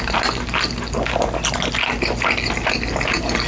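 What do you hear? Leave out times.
Close-up eating sounds of thick, cheese-sauced mi goreng noodles being slurped and chewed: steady wet clicking and smacking, with a few louder bursts spread through.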